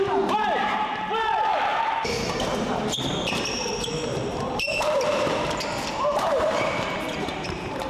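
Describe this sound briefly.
Badminton doubles rally in an indoor hall: a series of sharp racket strikes on the shuttlecock and short high squeaks of court shoes on the floor, with players and spectators shouting over it.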